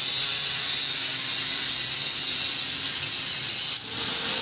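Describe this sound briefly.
Angle grinder with a cutting disc slicing through the sheet-steel body of an old refrigerator: a loud, steady, hissing screech with a faint motor whine underneath.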